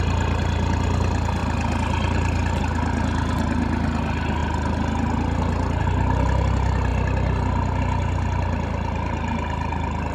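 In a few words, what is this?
tractor engine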